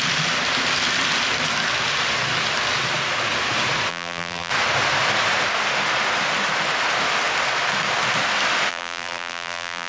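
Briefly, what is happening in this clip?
H0-scale model passenger train running on its track: a steady rushing rattle of small metal wheels rolling over the rails, with soft low rumbles coming and going.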